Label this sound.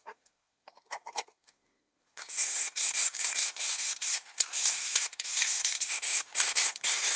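spray can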